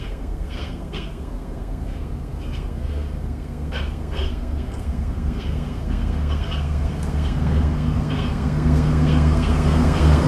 3136 Rosa Parks
Rubbing ash from a house fire. Two condenser mics and a contact mic through a bullhorn.